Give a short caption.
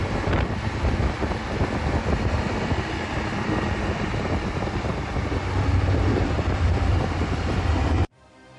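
A BRP Can-Am three-wheeled motorcycle's engine pulling away.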